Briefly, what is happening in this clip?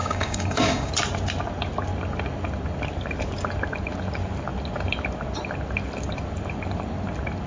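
Onion, blended ingredients and tomatoes cooking in oil in a rice cooker's inner pot, with faint scattered crackles of frying.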